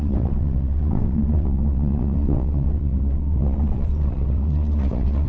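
Arrow Dynamics steel roller coaster train running along its track, a steady low rumble of the wheels with scattered clacks.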